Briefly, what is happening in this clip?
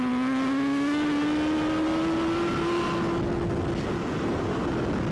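BMW S1000RR superbike's inline-four engine at race pace.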